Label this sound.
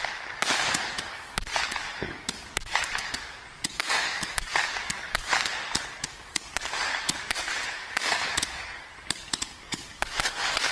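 fireworks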